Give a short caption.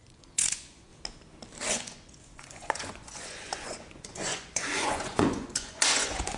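Packing tape being slit and torn off a cardboard parcel: irregular scraping, crinkling and ripping.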